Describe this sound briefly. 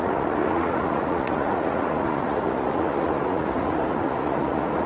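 Long electric-hauled freight train running on the Gotthard line, heard from afar: a steady, even rumble of wheels on rails.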